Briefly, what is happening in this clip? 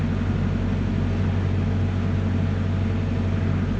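Kubota KX121-3 excavator's diesel engine running steadily.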